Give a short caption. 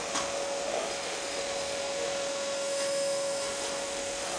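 Steady machine whir: an even hiss with a constant mid-pitched hum, broken by a few faint clicks and knocks.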